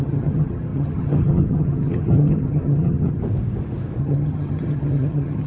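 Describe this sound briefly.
Low, steady running rumble of an N700-series Tokaido Shinkansen heard from inside the passenger cabin as it rolls into a terminal station, swelling at times, with a few brief clicks.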